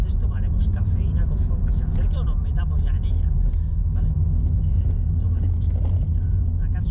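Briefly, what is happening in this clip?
Steady low road and engine rumble inside a moving car's cabin, with a man talking over it.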